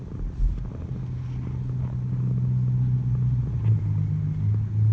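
Tortoiseshell cat purring steadily close to the microphone while being stroked, the purr growing louder partway through, with a soft low bump about half a second in.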